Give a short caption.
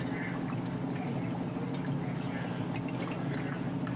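Soy sauce being poured from its bottle into a measuring cup: a faint trickle of liquid in short spells, over a steady low hum.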